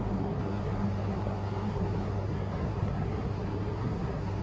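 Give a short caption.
Cabin sound of a New Flyer Xcelsior XDE60 diesel-electric hybrid articulated bus under way at road speed: a steady low hum from its Cummins L9 diesel and BAE HybriDrive series-hybrid drive, over road noise.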